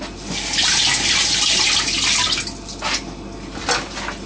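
Water running from a kitchen tap for about two and a half seconds, starting about half a second in and then shut off, followed by a brief clatter.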